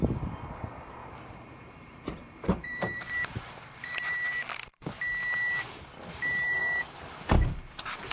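Car's cabin warning chime beeping, a steady high tone repeated four times at about one beep a second, with scattered clicks and a heavy low thump near the end.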